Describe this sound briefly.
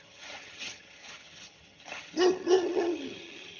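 A dog barking.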